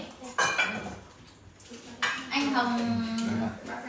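Dishes and cutlery clinking during a meal at the table, with a sharp clink about half a second in and another a little after two seconds.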